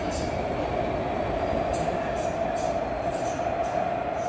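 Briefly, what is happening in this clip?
Kunming Metro Line 5 subway train running through a tunnel, heard from inside the car.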